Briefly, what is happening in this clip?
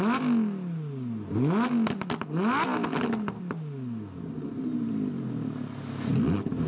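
2015 Lamborghini Huracán LP610-4's 5.2-litre V10 being revved while parked in Sport mode.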